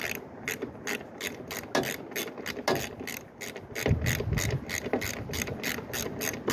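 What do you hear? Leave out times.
Hand socket ratchet clicking in quick repeated runs as a bolt is turned.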